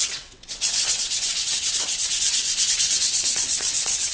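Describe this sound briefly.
Rapid, even back-and-forth scrubbing of an abrasive against a rusted metal hand plane to scour the rust off, a dry hissing rasp.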